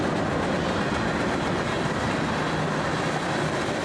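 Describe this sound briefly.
Freight cars of a mixed freight train rolling steadily past, steel wheels running on the rails with a constant loud rumble.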